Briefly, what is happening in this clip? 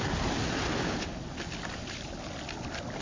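Ocean surf on a sandy beach.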